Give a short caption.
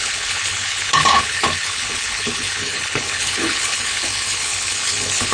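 Chicken, capsicum and tomato sizzling in a nonstick frying pan as boiled macaroni is tipped in and stirred with a wooden spatula.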